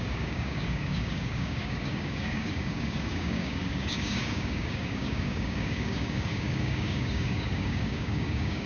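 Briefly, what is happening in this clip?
Steady low rumble of road traffic.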